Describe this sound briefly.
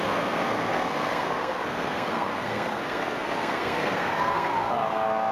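Indoor water park din.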